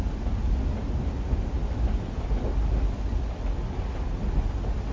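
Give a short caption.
Train-in-the-rain ambience: a deep, steady rumble with rain on a window over it.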